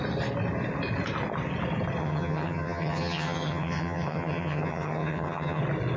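Water boiling hard in stainless-steel pots of sliced mushrooms being cooked for pickling, a steady bubbling with many small irregular pops.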